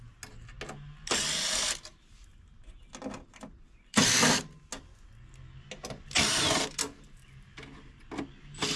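A cordless driver backing out Phillips screws from the mower's metal panel, running in short bursts of about half a second, three times and again near the end. Small clicks of handling come in between.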